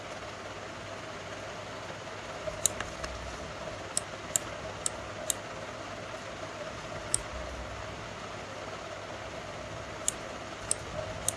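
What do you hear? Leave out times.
Steady background hum with scattered sharp clicks, typical of working a computer mouse and keys.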